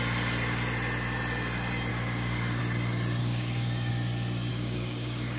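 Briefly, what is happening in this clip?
LS MT125 subcompact tractor's three-cylinder diesel engine running steadily as the tractor moves dirt with its front loader.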